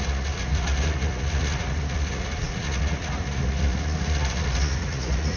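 Moving passenger train heard from inside the carriage: a steady low rumble of wheels on the rails, with a faint steady whine.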